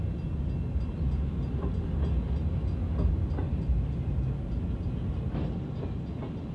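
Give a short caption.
Freight train cars rolling steadily past a grade crossing: a continuous low rumble of steel wheels on rail with a few sharp clanks scattered through it. Heard from inside a car.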